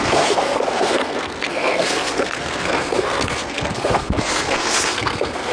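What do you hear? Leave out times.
Wind buffeting the microphone and water slapping against a small boat at sea, with scattered knocks and clatter from the boat and fishing gear.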